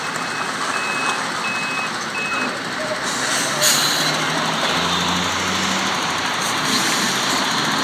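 A heavy truck's reversing alarm beeps steadily, a little under two beeps a second, and stops about two and a half seconds in. A short hiss of air from the truck's brakes follows, then the diesel engine runs on.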